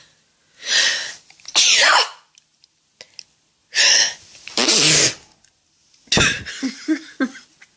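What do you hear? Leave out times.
A woman sneezing over and over, about six sharp sneezes, several with a drawn-in breath just before. The sneezes are forced, brought on by tickling inside the nostril with a thin metal tool.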